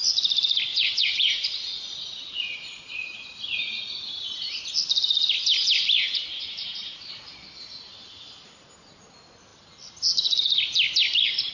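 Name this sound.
bird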